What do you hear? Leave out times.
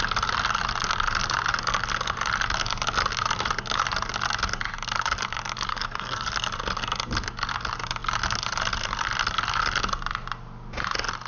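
Fast continuous typing on a Redragon Kumara K552 mechanical keyboard with lubed Outemu Red linear switches.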